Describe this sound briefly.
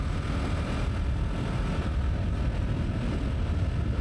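A vehicle being driven.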